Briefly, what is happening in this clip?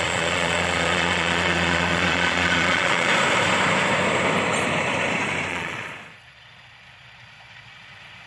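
John Deere 7R 310 tractor's six-cylinder diesel running under load while it pulls a trailed disc cultivator through the soil.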